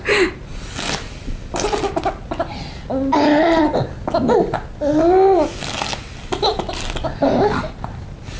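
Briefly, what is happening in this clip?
A baby laughing and babbling in short spells, with gaps between.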